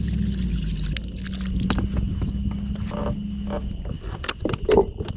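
Plastic cooler being picked up and handled, with knocks and clatters that grow louder near the end, over a steady low hum that stops about three and a half seconds in.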